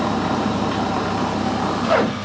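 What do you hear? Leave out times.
Metal lathe running while screw-cutting a BSP thread in a brass fitting: a steady motor and gear hum with the tool cutting. There are a few sharp knocks.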